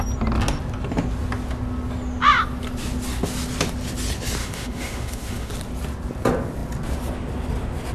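Cloth wiping and rubbing on kitchen surfaces in irregular strokes, with a short squeak about two seconds in, over a steady low hum.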